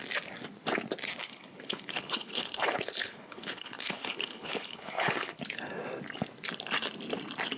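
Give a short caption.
A person eating saucy spicy instant noodles close to the microphone: slurping the noodles in and chewing, with many wet mouth clicks and smacks.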